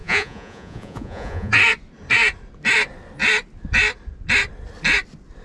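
A duck call blown as a run of mallard quacks to bring in incoming ducks: two quick quacks at the start, then after a pause seven evenly spaced quacks about two a second.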